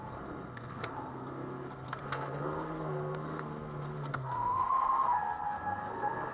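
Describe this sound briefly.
Car engine revving hard, its pitch rising and dropping again and again as it accelerates and brakes through a course of tight turns, with the tyres squealing loudly in several of the turns.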